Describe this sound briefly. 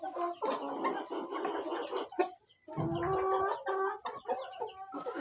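A flock of Sasso chickens, roosters and hens, clucking and calling almost without pause.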